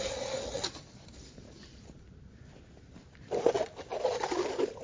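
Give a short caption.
A hand-cranked ice auger grinding and scraping steadily as it bores through thin river ice; the owner suspects its blades are worn.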